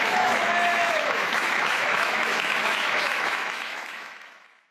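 Audience applauding, with a voice calling out briefly about a second in; the applause fades away near the end.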